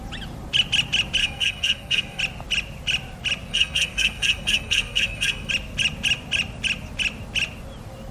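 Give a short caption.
Common kingfisher calling.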